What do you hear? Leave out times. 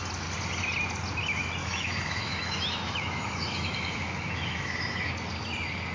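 Outdoor ambience of many birds chirping and calling, with a steady low hum underneath.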